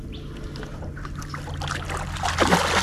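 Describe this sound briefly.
Hooked barramundi thrashing and splashing at the surface beside a boat as it is played on a rod.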